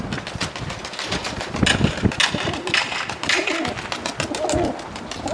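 Domestic pigeons, with cooing and a run of sharp wing claps, loudest about one and a half to three and a half seconds in, as a hen pigeon is tossed up and takes flight.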